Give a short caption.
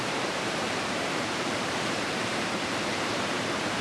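Small waterfall cascading over rock ledges into shallow pools: a steady, unbroken rush of falling water.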